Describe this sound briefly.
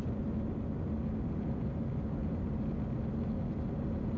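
Airbus A319 cabin noise during the climb after takeoff: a loud, steady engine and airflow rumble heard from a window seat over the wing, with a faint steady whine on top.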